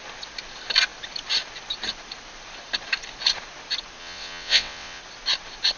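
Hand bilge pump being worked in a whitewater kayak's cockpit to pump out water: faint short clicks and squirts at uneven intervals, a few each second.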